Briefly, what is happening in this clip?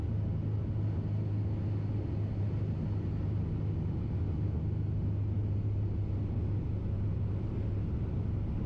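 Steady drone of a single-engine light aircraft's piston engine and propeller, heard inside the cockpit as the plane rolls along the runway after landing.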